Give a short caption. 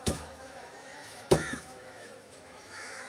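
Large curved fish-cutting knife chopping through fish onto a cutting block: three sharp chops, unevenly spaced.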